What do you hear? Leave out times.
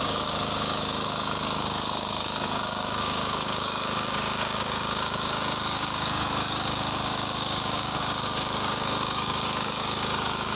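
Power weeder's engine running steadily at an even speed as the machine tills soil to form beds.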